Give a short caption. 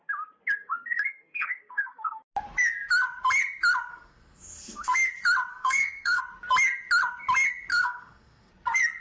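White-rumped shama singing fast trills and high whistles.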